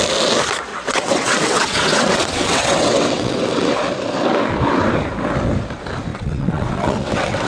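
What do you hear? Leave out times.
Skateboard wheels rolling on rough asphalt, with several sharp clacks of the board striking the pavement.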